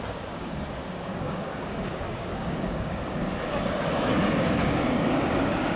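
Sea surf: small waves breaking and washing up over a sandy beach, swelling louder again about three and a half seconds in.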